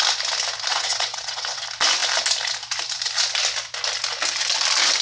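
Plastic wrapper of a Peeps package being torn open and crinkled, a continuous crackling with a sharp snap about one and a half seconds in.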